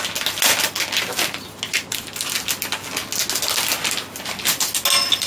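Wrapping paper rustling, crinkling and tearing in irregular bursts as a present is unwrapped by hand, with a brief pitched sound near the end.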